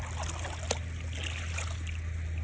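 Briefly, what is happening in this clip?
Shallow lake water lapping and trickling at the edge, with many small splashes and drips, over a steady low hum.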